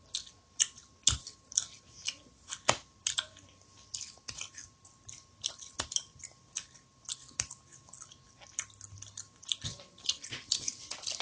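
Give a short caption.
A child chewing candy close to the microphone, the chewing broken by irregular small clicks and taps.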